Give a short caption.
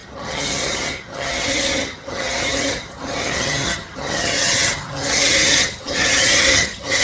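A hand-pump foam sprayer being pumped up for snow foam.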